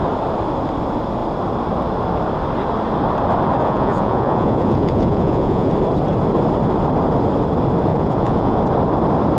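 Steady wind rushing and buffeting over the action camera's microphone as the tandem paraglider flies through the air.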